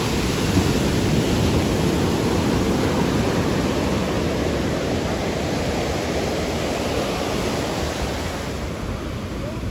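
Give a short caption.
Ocean surf breaking and washing up a sandy beach.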